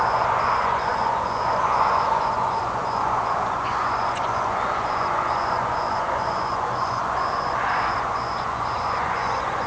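Steady rushing noise that swells and fades, with an insect chirping high and even, about three pulses a second.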